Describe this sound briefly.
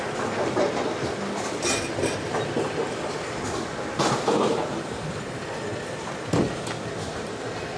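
Bowling alley ambience: a steady rumble of bowling balls rolling on the lanes and pinsetter machinery running.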